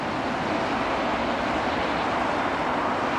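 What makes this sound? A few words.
jet engine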